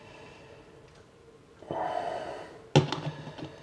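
Mostly near silence, broken by a short soft breath-like sound about two seconds in and a single sharp click about a second later.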